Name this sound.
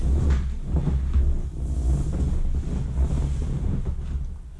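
wind noise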